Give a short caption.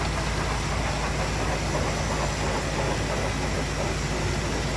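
High-pressure water gun spraying a concrete mixer truck: a steady hiss of the jet over an engine running steadily underneath.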